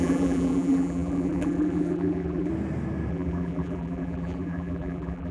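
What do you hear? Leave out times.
Peterbilt 320 McNeilus Meridian front-loader garbage truck with a natural-gas engine.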